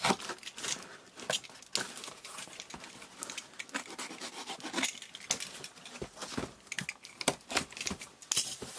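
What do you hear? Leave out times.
Box cutter slicing and scraping through packing tape on a cardboard box, with many sharp irregular clicks and crackles of tape and cardboard.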